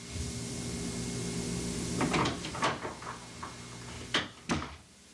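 A quick run of knocks and clicks over a steady hum and tape hiss, with two sharper knocks standing out; the sound drops away about a second before the end.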